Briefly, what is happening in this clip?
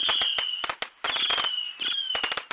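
A 300-shot Saturn missile battery firing continuously.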